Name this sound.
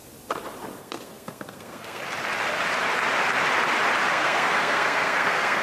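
tennis crowd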